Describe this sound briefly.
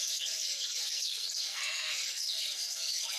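Many small birds chirping and twittering together in a dense, continuous aviary chorus.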